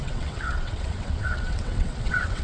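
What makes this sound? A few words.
bird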